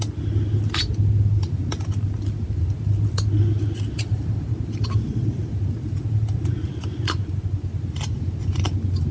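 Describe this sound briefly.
Whittling knife cutting wood.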